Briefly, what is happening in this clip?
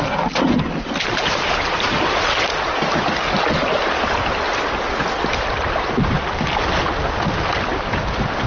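Canoe paddling on a river: wind buffeting the bow-mounted camera's microphone over water and paddle noise.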